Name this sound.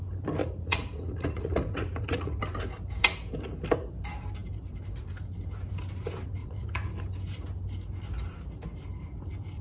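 metal tools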